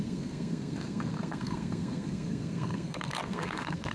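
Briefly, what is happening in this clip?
Water pouring from a bottle into a pan on a camping gas stove, over a steady low rush.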